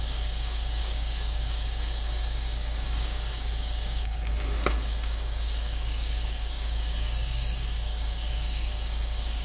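Airbrush spraying paint in a steady hiss. The spray stops for about half a second around four seconds in, and a sharp click comes as it starts again.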